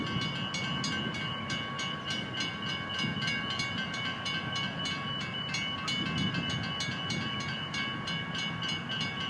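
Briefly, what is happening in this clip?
Railway level-crossing warning bell ringing rapidly and steadily, over the low rumble of a train passing over the crossing.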